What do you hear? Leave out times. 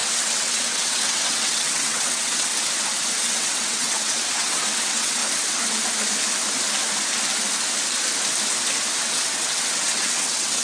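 Steady rain falling in a thunderstorm, an even hiss of drops on leaves and surfaces.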